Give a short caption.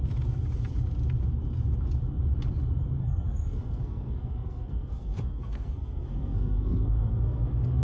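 Steady low rumble of a car driving on the road, engine and tyre noise together.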